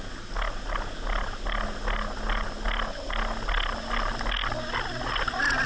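Muffled underwater sound picked up by a camera on a trolling line while a hooked lake trout is hauled up toward it: a rhythmic pulsing of about two to three knocks a second over a low throb, from water rushing past and the line working.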